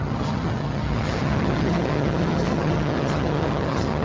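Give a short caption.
Footsteps crunching on beach pebbles at a steady walking pace, over the wash of sea waves on a shingle shore.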